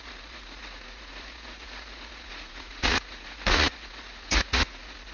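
Steady static hiss over a low hum, broken by four short loud bursts of static crackle between about three and four and a half seconds in.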